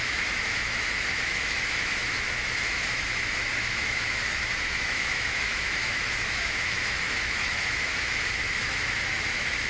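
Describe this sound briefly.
Heavy rain falling on the platform and tracks: a steady, even hiss.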